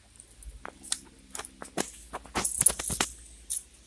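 A string of light, sharp clicks and metallic rattles, irregular and thickest in a cluster a little past halfway, over a faint low rumble.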